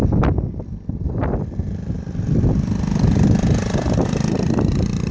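1970 Honda CT70 Trail minibike's small four-stroke single-cylinder engine running as it is ridden past, getting louder as it comes close about halfway through.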